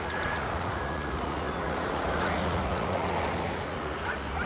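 Outdoor ambience: a steady rush of wind and distant traffic with a low rumble. A vehicle's reversing alarm beeps twice in the first second and a half, and small high chirps, like birds, come and go.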